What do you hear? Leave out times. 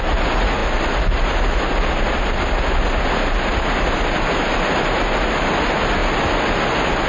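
Waterfalls cascading over rocks into pools: a steady, loud rush of water.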